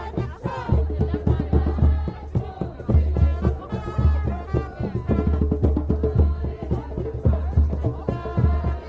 Amsterdam, Netherlands - Extinction Rebellion 2
some more chanting!
Noord-Holland, Nederland, 7 October 2019